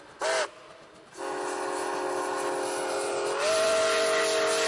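Steam locomotive's chime whistle: a short toot, then a long blast sounding several tones together, which steps slightly higher in pitch partway through.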